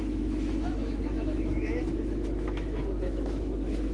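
Tourist boat's engine idling with a steady low drone while people chatter aboard.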